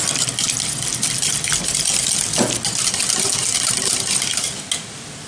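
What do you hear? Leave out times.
Wire balloon whisk beating egg yolks and ricotta cheese in a glass bowl, the wires clicking and tapping against the glass in a quick, irregular run of ticks.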